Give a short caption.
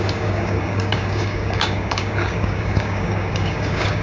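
Metal spoon stirring thick coconut milk with banana and sago in a metal pot, giving irregular light clicks and scrapes against the pot, over a steady low hum.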